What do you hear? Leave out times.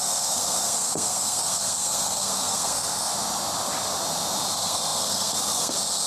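High, steady chorus of insects chirring outdoors.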